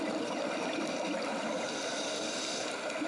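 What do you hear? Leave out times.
Underwater sound of scuba divers breathing through regulators: a steady watery hiss.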